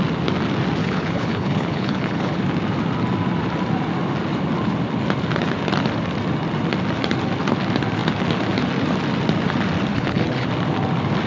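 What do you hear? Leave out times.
Steady rain hissing, with irregular sharp raindrop ticks scattered through it and a few louder drips.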